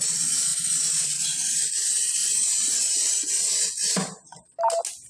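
A pen-style glass cutter's wheel scoring polished black granite in one long, steady, hissing scrape. Then two sharp knocks about half a second apart, the second with a brief ring.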